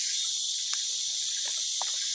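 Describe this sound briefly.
Steady, dense high-pitched chorus of tropical forest insects, with faint light clicks underneath.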